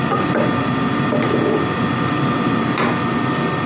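A metal ladle clinking against the cooking pot and serving plate as curry is ladled out: a few light clinks, the loudest about three seconds in, over a steady faint hiss.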